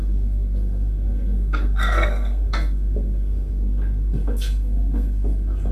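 Metal spoon clinking and scraping against ceramic plates a few times, the loudest clink ringing briefly about two seconds in, over a steady low hum.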